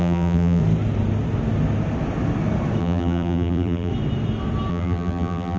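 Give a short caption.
Tractor engines running loudly as a convoy of tractors drives past, with short horn toots along the way.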